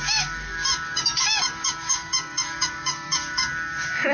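Rubber duck squeeze toy squeaked over and over in quick short chirps, about two to four a second, with electric hair clippers humming quietly underneath. A louder rough burst comes near the end.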